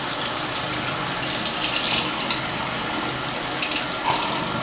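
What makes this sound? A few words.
faucet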